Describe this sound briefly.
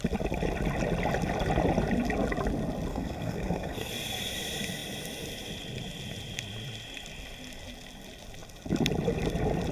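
Scuba diver breathing through a regulator underwater: about five slow breaths, each a hiss of air drawn through the regulator and a rush of exhaled bubbles.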